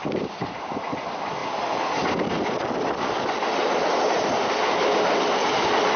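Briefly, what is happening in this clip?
Keisei AE100 series electric train running through the station at speed without stopping.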